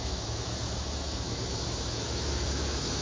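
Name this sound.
cicada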